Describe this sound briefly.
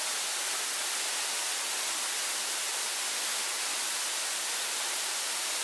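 A steady, even hiss that does not change, strongest in the high end, with no clicks or breaks.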